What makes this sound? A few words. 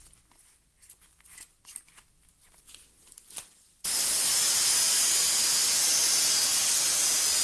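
angle grinder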